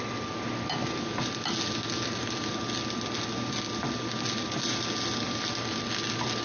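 Diced bacon sizzling in a hot skillet as it is stirred, with a few light clicks of the utensil against the pan.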